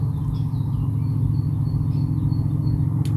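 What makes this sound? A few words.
boat engine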